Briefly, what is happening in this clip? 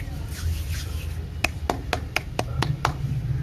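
Fingertips tapping on plastic-wrapped lollipops.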